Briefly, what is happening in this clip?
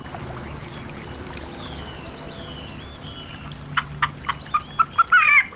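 Small songbird singing in loud phrases of fast, rapidly repeated chirps and trills, four phrases with short pauses between them, and a few faint short calls in the gaps.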